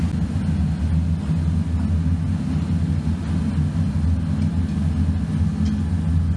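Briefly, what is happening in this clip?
Steady low rumble of a running machine, with a few faint small clicks and scrapes of a hand tool against the sand mold.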